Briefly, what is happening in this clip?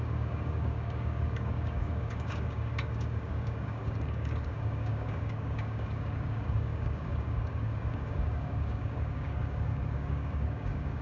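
Trailer truck's diesel engine running steadily, heard from inside the cab while driving.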